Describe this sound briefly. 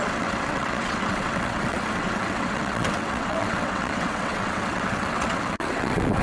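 Fire engine's diesel engine idling, a steady hum.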